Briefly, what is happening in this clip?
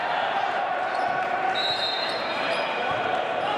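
Volleyball rally in a large, echoing gym: sneakers squeak on the hardwood floor, the ball thuds at intervals, and many voices talk and call in the background.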